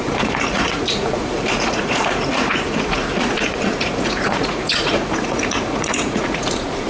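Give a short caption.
Close-miked eating sounds of rice soaked in beef-rib soup: steady wet chewing and mouth clicks.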